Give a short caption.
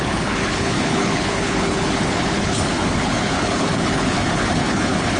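Wood veneer printing line machinery running.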